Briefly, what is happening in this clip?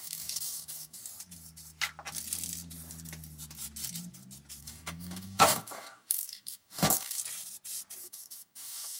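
Masking tape pulled from the roll and torn, with small clicks and scrapes as it is pressed onto the steel bars of a grill grate.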